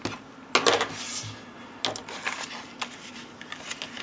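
Cardstock being handled on a craft mat: a rustling slide of paper about a second in, with scattered clicks, taps and short scrapes as the card panel and bone folder are moved and set down.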